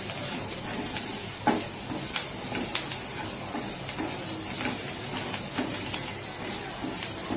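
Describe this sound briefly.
Chopped green chillies sizzling in hot oil in a nonstick kadhai, stirred with a wooden spatula that scrapes and knocks against the pan now and then.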